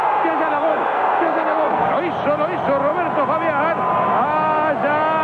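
Excited Spanish-language TV football commentary over stadium crowd noise. From about two and a half seconds in it turns into long held cries, ending in one sustained shout: the commentator's goal cry as Argentina goes 1-0 up with a header.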